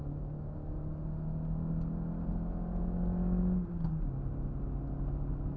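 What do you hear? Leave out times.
Toyota MR2 AW11's mid-mounted four-cylinder engine heard from inside the cabin at speed, over road and wind rumble. The engine note holds steady between changes.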